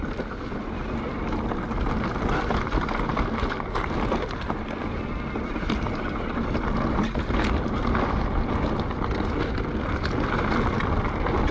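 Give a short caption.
Mountain bike ridden at speed down a loose gravel and stone singletrack: continuous tyre crunch and rumble over the stones, with frequent clicks and rattles from the bike.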